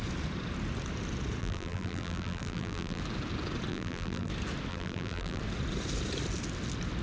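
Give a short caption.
Orange tabby cat purring steadily while being stroked, a continuous low rumble.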